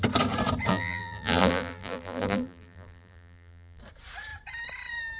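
A rooster crowing twice, once about half a second in and again in a longer call near the end, over a few scraping strikes of a shovel into stony soil, the loudest about one and a half seconds in.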